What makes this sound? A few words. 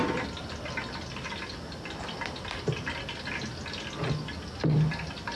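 metal dishes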